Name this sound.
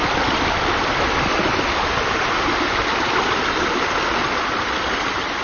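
running water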